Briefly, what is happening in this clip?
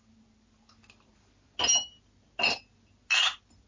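Porcelain bowls and mugs clinking and knocking against each other and the dishwasher's wire rack as they are lifted out: a quick cluster of knocks.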